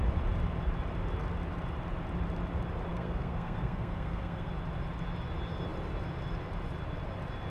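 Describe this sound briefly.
Steady distant jet rumble of an Emirates Airbus A380-800 on landing approach, with a faint high whine over it through the first part.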